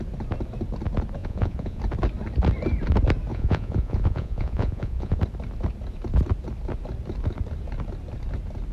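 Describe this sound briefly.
Footsteps on a hard tile floor, an uneven run of sharp clicks over a steady low rumble.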